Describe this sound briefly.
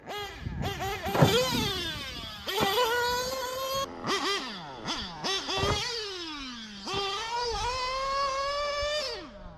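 Nitro engine of a TLR 8ight-XT RC truggy revving up and down over and over as it is driven, its high pitch rising and falling with the throttle.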